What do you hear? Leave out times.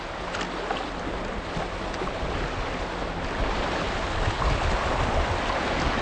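Rushing water of a shallow river rapid churning around a kayak, a steady loud rush, with a low rumble of wind on the microphone.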